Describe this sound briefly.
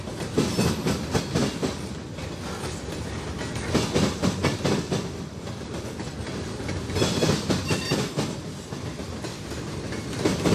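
Freight cars rolling past slowly, their steel wheels clattering over rail joints with a low rumble underneath.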